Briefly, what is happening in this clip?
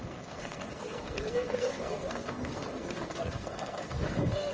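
Hooves of a group of Camargue horses moving together over dry, dusty ground, a steady rumble of hoofbeats. Voices shout and call over it.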